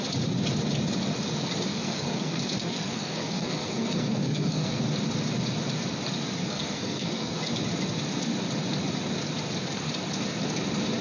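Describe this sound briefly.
Thunderstorm: rain falling steadily, with scattered sharp raindrop ticks and low rolls of thunder that swell and fade several times.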